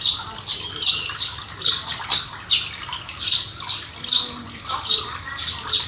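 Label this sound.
bird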